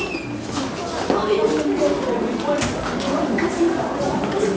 Hall de la Vie scolaire, collège de Saint-Estève, Pyrénées-Orientales, France - Hall de la Vie scolaire
Dans le hall de la Vie scolaire.
Passage d'élèves après la sonnerie de l'intercours.
Preneur de son : Abraham
17 February 2011